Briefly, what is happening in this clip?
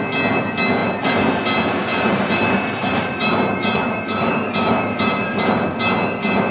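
A mechanical automated orchestra machine playing: drums and cymbals strike a steady, even beat under several held pitched notes.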